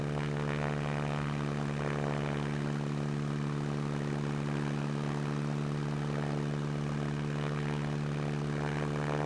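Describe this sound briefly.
Stinson 108-2's 165 hp Franklin six-cylinder engine and propeller at full takeoff power during the climb-out, a faint, steady drone that holds one pitch throughout.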